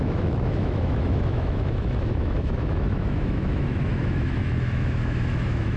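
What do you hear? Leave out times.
BMW F900XR's parallel-twin engine running under way. The engine note rises and falls several times over a continuous, loud mechanical and wind noise.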